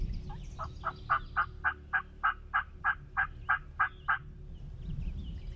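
Wild turkey yelping: a run of about thirteen evenly spaced yelps, about three a second, lasting some four seconds.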